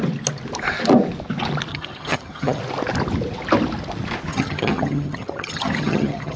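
Irregular knocks, clunks and rustling on a small boat as a set net is hauled and worked free of the boat's transducer and propeller.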